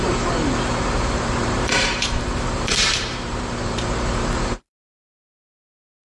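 Byrna SD CO2-powered launcher fired twice, about a second apart, each shot a sharp pop, with a fainter click just after the first shot. A steady low hum runs underneath, and the sound cuts out suddenly near the end.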